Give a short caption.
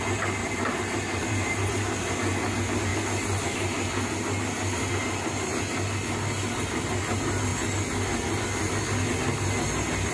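Portable drum concrete mixer running, a steady mechanical drone.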